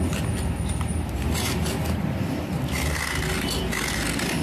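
Knife blade scraping the outer layer off a water-soaked block of red clay in repeated rasping strokes. The surface layer is still hard and not yet soft enough to come away.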